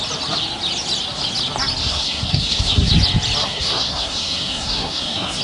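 A dense chorus of many birds chirping at once: quick, high calls overlapping without a break. A low rumble rises and fades about three seconds in.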